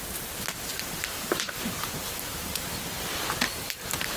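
Sharp clicks and taps as a small bottle and other small items are handled and set down on a rock. There are a few separate taps about half a second in, then a quicker cluster of clicks near the end.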